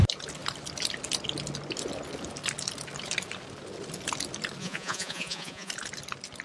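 The tail of a loud, deep booming hit cuts off about a third of half a second in, leaving faint, irregular crackling clicks that stop just before the end.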